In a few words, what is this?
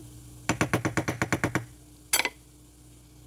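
clicking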